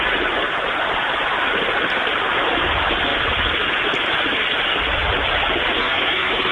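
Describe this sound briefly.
5-inch gauge ride-on locomotive coasting downhill with its brushless motor idle: a steady rushing rumble of the wheels rolling on the rails.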